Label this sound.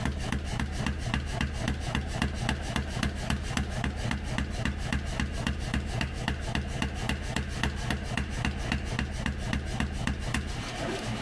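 forging hammer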